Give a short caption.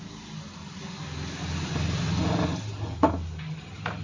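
Bajaj mixer grinder's universal motor running at full speed with a steady high whine.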